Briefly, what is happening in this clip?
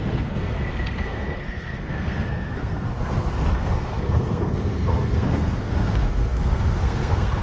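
Strong wind rushing over the camera microphone on a hang glider's control bar during launch and flight in gusty, turbulent air, the rush rising and falling.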